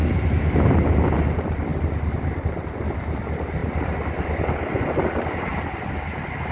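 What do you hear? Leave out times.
EMD GL18B diesel-electric locomotive under way, heard from beside its cab: a steady low engine drone with wheel and rail noise.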